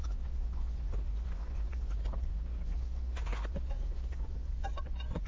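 Close-miked eating sounds: wet mouth clicks and chewing on soft chocolate mousse cake, with a spoon scraping and tapping the cup, a cluster of clicks about three and a half seconds in and a few short ringing clinks near five seconds. A steady low hum sits underneath.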